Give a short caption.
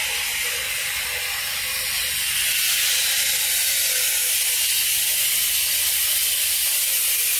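Scattered short chirping calls over a low steady rumble.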